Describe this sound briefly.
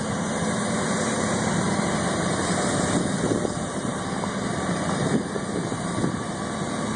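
An engine running with a steady, unchanging hum and low drone.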